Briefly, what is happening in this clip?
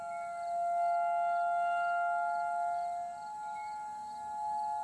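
Several outdoor tornado warning sirens sounding a steady alert tone during a siren test, heard as two steady pitches together.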